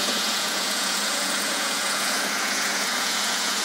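Kajjikayalu (stuffed dough dumplings) deep-frying in hot oil in a small kadai: a steady sizzle.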